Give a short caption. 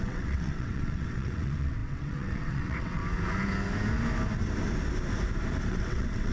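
Snowmobile engine running under way over a heavy steady rumble.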